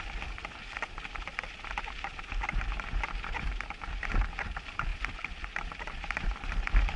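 Mountain bike tyres crunching over packed snow: a dense, irregular crackle, with uneven low wind rumble on the microphone.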